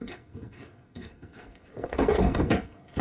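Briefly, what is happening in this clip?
Hand tools and a metal aluminium extrusion rail being handled on a desk: light rustling and small clicks.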